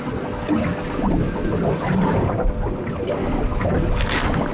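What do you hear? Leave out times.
Ambient noise aboard a fishing boat.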